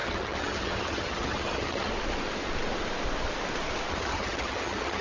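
Mountain river rushing over rocks: a steady, loud water noise.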